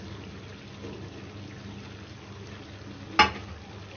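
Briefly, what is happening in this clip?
Low, steady hiss and rumble of a kadai of chicken curry cooking on a lit gas stove.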